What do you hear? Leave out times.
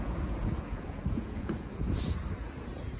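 Town street traffic: car engines running and passing, with irregular low thumps from footsteps and the phone being carried while walking.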